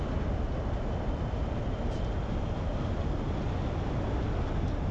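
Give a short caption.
Car driving along a road: steady tyre and engine noise, heaviest at the low end, with a faint high whine that slowly drifts in pitch.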